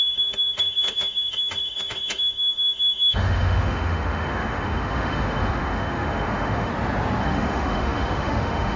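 A steady high-pitched alarm tone with a quick run of about ten clicks. It cuts off abruptly about three seconds in, and steady city street noise with a low traffic rumble takes over.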